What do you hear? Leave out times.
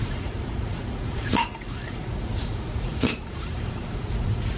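Antique blowlamp's brass hand pump being stroked.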